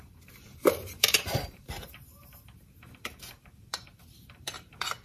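Light clicks and knocks of kitchen utensils and ingredient containers being handled, a cluster of them about a second in and more near the end.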